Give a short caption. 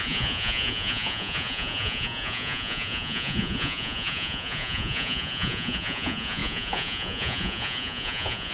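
Steady steam hiss from the 1906 StEG-built 0-8-0 steam locomotive 414.096, heard close up from the front of the moving engine, over an uneven low rumble of the running locomotive.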